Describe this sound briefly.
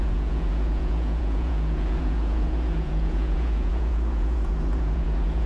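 Outboard motor of a small fishing boat running at a steady speed while trolling, a constant drone with a strong low rumble.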